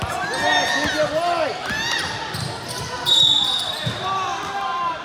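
Indoor basketball game: a ball bouncing on the hardwood court with sharp knocks, sneakers squeaking and voices calling out around the hall. A short, steady, high whistle blast comes about three seconds in.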